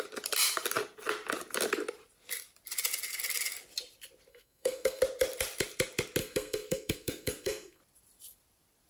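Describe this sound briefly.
Plastic slime containers being handled and opened: lids clicking and rattling.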